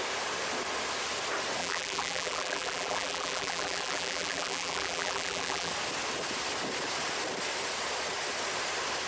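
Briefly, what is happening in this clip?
Steady rushing of wind on the microphone and water along the hull of a moving river slow boat, with a faint low engine hum underneath.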